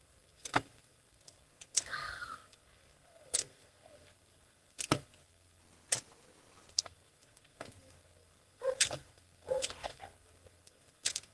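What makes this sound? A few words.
soldering iron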